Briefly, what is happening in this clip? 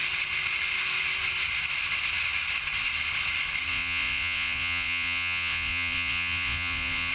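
Corvette Z06 engine under hard track driving, heard from a camera mounted on the car.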